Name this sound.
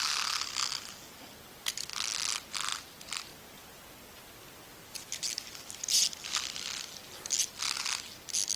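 vibrating toy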